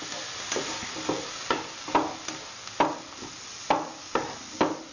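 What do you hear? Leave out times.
Onions, shallots and a ground shallot-fennel paste sizzling in hot oil in a pan.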